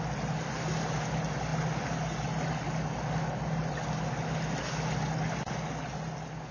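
Boat engine running steadily while under way, a low drone mixed with wind and water noise. The level drops near the end.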